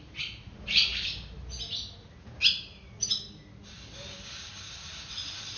Fahrenwalde, Deutschland - Broellin - Swallows in the cellar
[Hi-MD-recorder Sony MZ-NH900, Beyerdynamic MCE 82]